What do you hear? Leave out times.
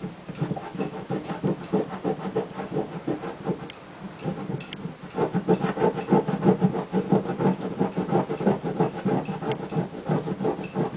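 Cloth rag scrubbing quickly back and forth on a pinball cabinet's side, rubbing off old double-sided tape foam and glue softened with Windex.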